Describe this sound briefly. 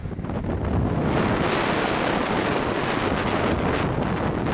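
Hurricane-force wind buffeting the camera's microphone in gusts.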